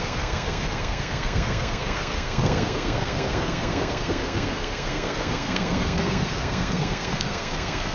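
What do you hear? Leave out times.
Heavy rain pouring steadily, with a low rumble underneath that swells and fades in places, like distant thunder.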